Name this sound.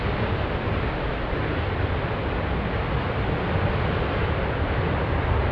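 jet engine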